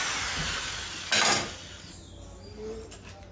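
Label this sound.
drill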